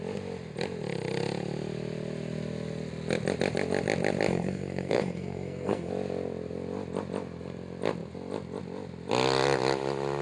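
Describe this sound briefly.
Racing quad (ATV) engines running and revving on a dirt track.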